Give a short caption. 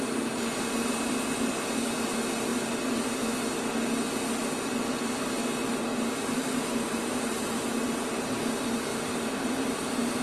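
TIG welding arc running steadily.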